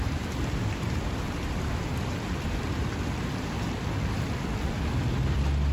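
Steady rain falling on water and grass, an even hiss, with a low rumble swelling near the end.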